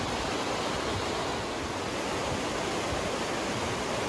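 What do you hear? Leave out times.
The Aare, a fast icy alpine river, rushing through its narrow rock gorge.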